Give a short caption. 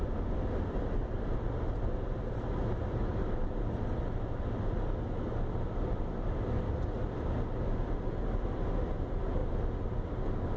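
Steady road and engine noise heard inside a moving car's cabin at highway speed: a continuous low rumble of tyres on dry pavement.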